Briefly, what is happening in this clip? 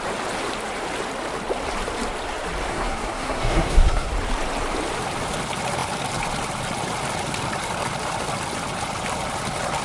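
Steady, faint sound of running water trickling.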